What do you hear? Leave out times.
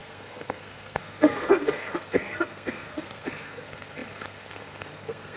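Crackle and steady low hum of an old 1951 film soundtrack.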